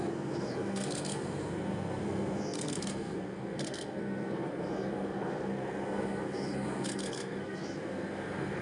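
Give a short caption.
Airbus H175 twin-turbine helicopter hovering with its rotors and engines running steadily while it winches a casualty up.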